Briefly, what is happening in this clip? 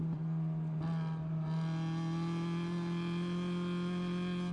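Mazda Miata race car's four-cylinder engine running hard, heard from on board. The revs climb slowly down the straights and fall away sharply several times. There are two rougher, uneven stretches where the note breaks up.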